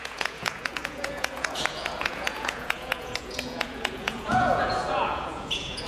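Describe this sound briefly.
Gymnasium sound of a high school basketball game: voices of players and spectators echoing in the hall, and a basketball bouncing on the hardwood floor.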